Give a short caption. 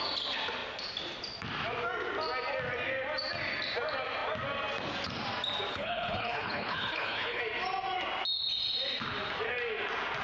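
A basketball bouncing on a hardwood gym floor, with many short thuds, under overlapping voices of players and spectators that run throughout in a large gym.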